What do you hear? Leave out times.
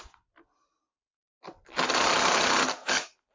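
Cordless impact driver undoing the M6 nuts on a turbo top hat in short bursts of rapid hammering.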